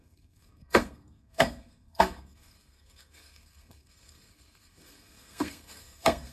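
A series of sharp knocks or clacks: one right at the start, three about half a second apart a second or two in, then a lull, and three or four more near the end.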